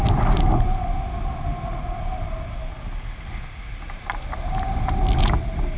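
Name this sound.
wind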